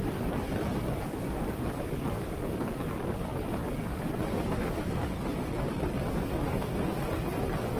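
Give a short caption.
Steady rush of wind noise on the microphone while riding a Harley-Davidson Sportster 883 at road speed, with the bike's air-cooled V-twin engine running underneath.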